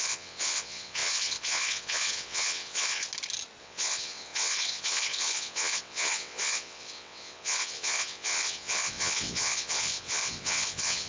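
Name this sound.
spray can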